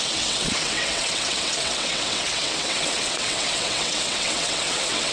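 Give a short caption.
Heavy rain pouring down steadily, with a few sharper drop impacts standing out now and then.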